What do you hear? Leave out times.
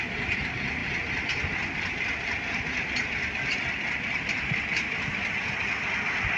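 Pakistan Railways HGMU-30 diesel-electric locomotive's engine running steadily as the train rolls slowly past at low speed.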